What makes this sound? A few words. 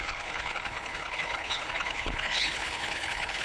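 toy motorcycle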